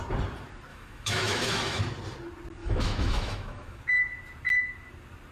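Oven door of a kitchen range opened, a metal baking sheet slid in, and the door shut with a thump about two and a half seconds in. Then two short high beeps from the range's control panel as its buttons are pressed.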